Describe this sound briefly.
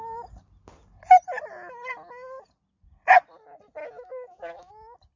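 A Staffordshire bull terrier 'talking': about eight bursts of drawn-out vocalising that slides up and down in pitch, several of them opening with a sharp yip.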